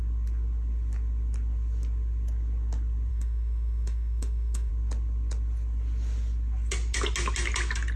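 A steady low hum with faint ticking about twice a second. About six and a half seconds in comes a brief burst of rapid clicking and scratching, the loudest sound, followed by one more click and a short hiss.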